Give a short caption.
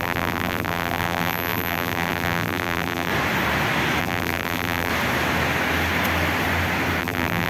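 Steady noise of road traffic, with engines humming past.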